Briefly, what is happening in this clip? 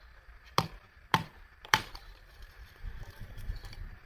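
Lumps of charcoal being broken up by striking them on a concrete block.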